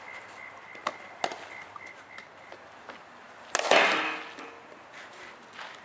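A softball bat striking a ball once about three and a half seconds in: a sharp crack with a short ringing tail. Before it come a few faint clicks and knocks.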